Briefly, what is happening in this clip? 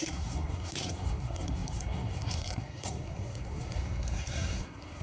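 Wood campfire crackling.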